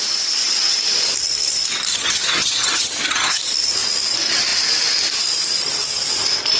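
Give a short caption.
Plastic toy dominoes toppling in long chains: a fast, continuous clatter of small clicks.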